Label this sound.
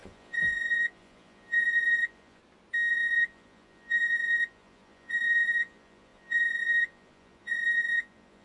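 reversing alarm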